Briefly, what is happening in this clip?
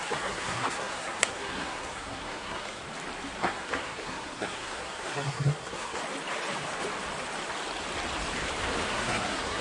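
Sea waves washing and slapping among the concrete tetrapod blocks of a breakwater, swelling and easing, with wind on the microphone and a few faint clicks.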